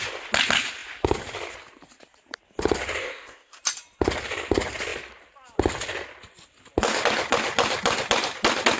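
Gunshots fired in quick strings with short pauses between, then a faster, unbroken string of shots in the last couple of seconds.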